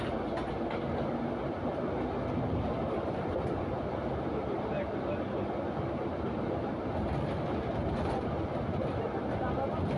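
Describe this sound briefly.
Double-decker bus interior heard from the upper deck: steady engine and road rumble, with occasional knocks and rattles.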